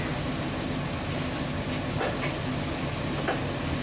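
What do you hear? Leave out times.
Diesel engine of a Sumitomo crawler drilling rig running steadily, with a few sharp metallic clanks over it.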